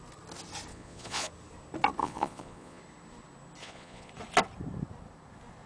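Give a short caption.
Handling noise from a wind-up gramophone and its parts: scattered, irregular clicks, clinks and light scrapes of hands moving small metal pieces.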